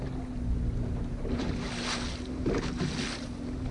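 Bass boat moving slowly on the water, its motor giving a steady low hum and rumble, with wind buffeting the microphone in two gusts, about halfway through and near the end.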